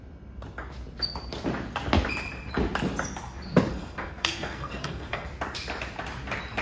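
Table tennis rally: the plastic ball clicking sharply off the paddles and the table in quick, irregular succession, starting about a second in.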